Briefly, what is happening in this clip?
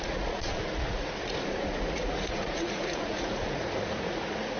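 Disposable plastic spoons being handled and worked by hand, giving a few sharp plastic clicks over a steady background hiss.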